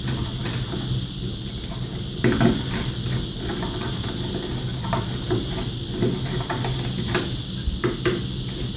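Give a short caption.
Phillips screwdriver loosening the captive screws in the bottom cover of an Intel NUC mini PC: soft, irregular clicks and ticks of the tip turning in the screw heads.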